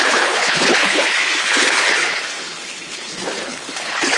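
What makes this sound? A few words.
sea waves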